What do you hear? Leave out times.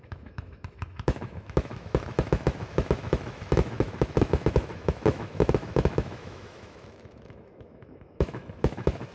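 Fireworks going off.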